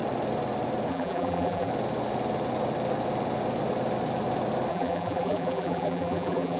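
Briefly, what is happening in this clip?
Two washer-dryers, a Hotpoint WD440P and a Hoover Nextra, running side by side with a steady mechanical hum that holds an even pitch and level, with no rise or fall in speed.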